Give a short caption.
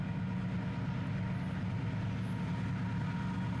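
Diesel freight locomotive sounding its horn in three long blasts for a grade crossing over the steady rumble of its engines, with two more blasts later on as the train rolls past.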